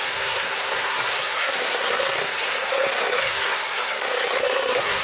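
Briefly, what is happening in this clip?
Small waterfall splashing into a pool, with the creek running.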